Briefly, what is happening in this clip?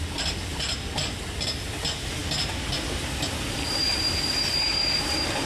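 LMS Black 5 4-6-0 steam locomotive 45212 passing close with its train of coaches.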